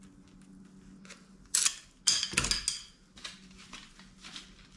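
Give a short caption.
Craft materials being handled: irregular crinkling and rustling with a few louder sharp snaps.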